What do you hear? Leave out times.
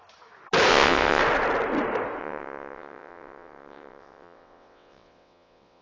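Artillery shells exploding.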